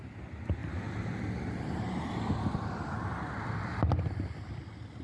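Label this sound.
fireworks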